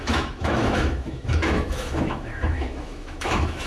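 Scattered bumps and knocks with scuffing and rustling as a person climbs out of a bare-metal 1953 Chevy truck cab through the door opening, body and clothes brushing and knocking against the cab's sheet metal and door.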